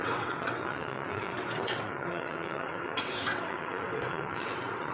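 Puris deep-frying in hot oil in an iron kadhai, a steady sizzle, with a few sharp clinks of a slotted steel spoon against the pan as a puri is turned and lifted out.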